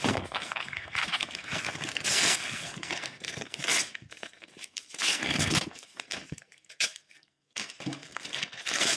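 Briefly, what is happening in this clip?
Crinkling and crackling in irregular bursts, like something being crumpled.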